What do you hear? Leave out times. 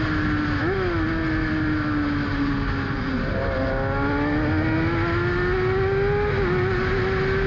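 The 2012 Kawasaki ZX-6R's inline-four engine running through an M4 Tech 1 aftermarket exhaust, heard from the rider's seat while cruising.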